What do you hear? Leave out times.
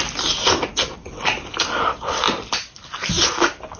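Eating mutton and gravy-soaked rice by hand: wet chewing and lip smacks in irregular, sharp little clicks, with squelching as fingers pull the meat apart.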